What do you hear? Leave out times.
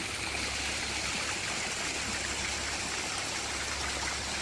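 Small waterfall splashing and trickling steadily over rocks, growing gradually fainter.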